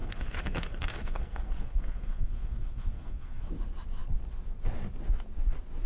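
A small paintbrush brushing white paint onto a laser-cut wooden cutout: a run of short, scratchy strokes with a few soft knocks.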